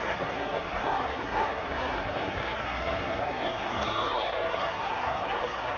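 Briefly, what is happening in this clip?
Large stadium crowd at a football game: many voices shouting and chattering at once, a dense steady din.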